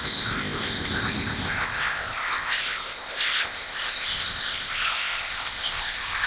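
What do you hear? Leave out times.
High-pressure water spray from a self-service car wash wand hitting a car's bodywork: a steady hiss.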